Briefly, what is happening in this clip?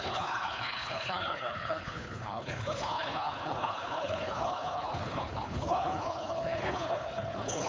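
Basketball bouncing on a hardwood gym floor during play, with players' voices calling out, all echoing in a large sports hall.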